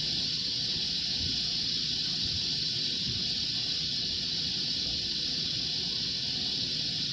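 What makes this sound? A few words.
hiss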